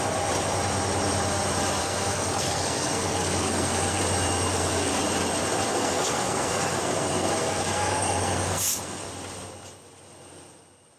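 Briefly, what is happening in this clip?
GM GT22 diesel-electric helper locomotives passing close at the rear of a loaded grain train: engines running with a steady low hum over dense wheel and rail noise and a thin, steady high-pitched squeal.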